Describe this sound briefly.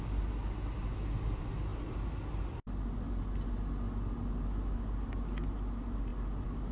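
Steady engine and road noise inside a moving van's cab, a deep rumble under a broad hiss.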